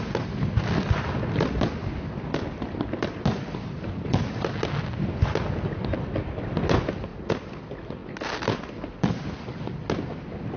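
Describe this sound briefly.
Aerial fireworks shells bursting: many sharp bangs at irregular intervals, some in quick clusters of crackle, over a steady low background rumble.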